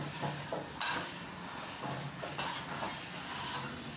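A plasterer's long straightedge rule being worked over fresh plaster on a wall: repeated scraping strokes, one after another, with a hissy rasp on each stroke.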